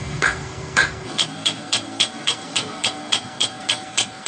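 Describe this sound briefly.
Small hand hammer forging a red-hot steel knife blade on a block anvil.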